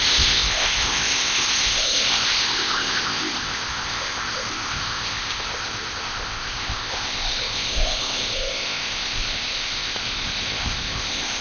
dresden, prager str, sputnik fountain
seventies sculpture fountain in form of a sputnik
soundmap d: social ambiences/ in & outdoor topographic field recordings
parger straße, 17 June